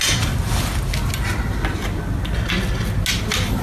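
Metal tube sections of a star balloon-arch frame being handled and fitted together with push-button snap connectors: a series of short metallic clicks and taps, the loudest just after the start and another a little past three seconds in.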